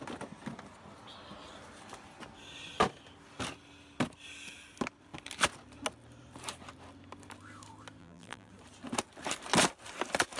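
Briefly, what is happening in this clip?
Cardboard shoe boxes being stomped flat under boat shoes: repeated sharp crunches and cracks of folding cardboard, with rustling and scraping as the boxes are shifted between stomps. The crunches come in several bouts.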